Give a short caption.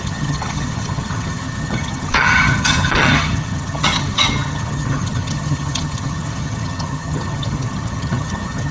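A pot of fish soup simmering on the stove with a steady bubbling hiss. A few sharp metal knocks of a utensil against the pot.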